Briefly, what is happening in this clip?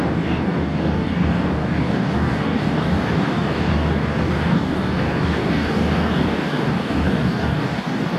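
Boeing Jetfoil 929-100 hydrofoil running foilborne at cruising speed: the steady noise of its twin gas turbines and waterjet propulsion, with the spray of its waterjet wake. The sound is an even, low rushing noise that does not change, with wind noise on the microphone.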